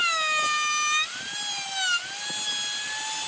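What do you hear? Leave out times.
Handheld electric power tool working wood: its motor whines loudly, the pitch sagging and recovering as the load changes.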